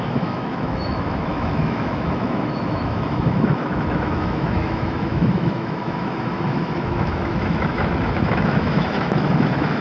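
Steady diesel engine noise from earthmoving machines: a Volvo tracked excavator running and a farm tractor pulling a dump trailer across the site.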